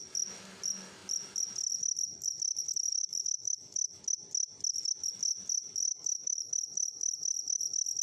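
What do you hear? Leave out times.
Male fighting crickets chirping.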